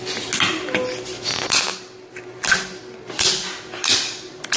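Clear glitter slime being pressed and squished by fingers in a plastic tray, giving about seven sharp pops and clicks, roughly one a second, with quieter squishing between.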